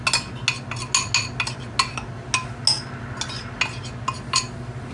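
A dozen or so irregular sharp clinks and taps of a small bowl and spatula knocking against a stainless steel mixing bowl as dry ingredients are emptied into it. They stop about four and a half seconds in.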